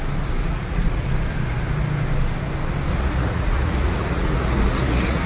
Chang'an E. Rd., Zhongshan Dist. - walking on the Road
walking on the Road, Traffic Sound, Motorcycle Sound, Pedestrians on the road, Binaural recordings, Zoom H4n+ Soundman OKM II